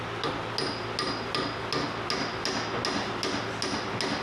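Brass hammer tapping a steel pin punch to drive a retaining pin into an MG overdrive planet gear carrier, in a steady rhythm of about two and a half strikes a second, each with a short metallic ring. The pin is bending instead of going into place.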